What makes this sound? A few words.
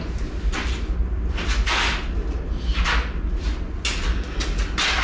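handling noise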